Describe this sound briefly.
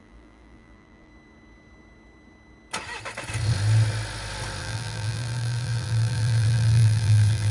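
Volkswagen 1.5 TSI EA211 four-cylinder turbo petrol engine starting on its first run after a swap to APR ignition coils and new spark plugs. Two faint clicks come first.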